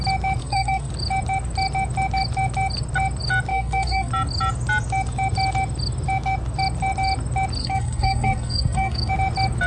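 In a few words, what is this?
cricket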